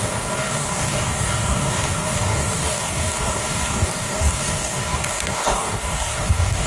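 Wind rumbling on the phone's microphone along with road noise from a moving bicycle, a low, uneven rumble. A few sharp clicks come about five and a half seconds in.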